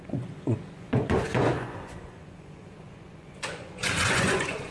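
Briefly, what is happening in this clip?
Knocks and clicks of plastic being handled.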